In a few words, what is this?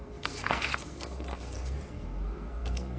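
clicks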